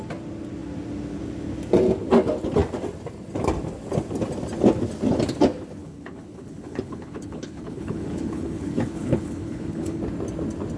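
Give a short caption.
Cat 308 mini excavator's diesel engine running steadily as the machine works, with several bursts of clanking and cracking as the bucket and thumb handle brush and a log.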